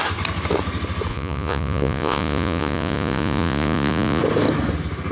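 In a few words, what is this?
engine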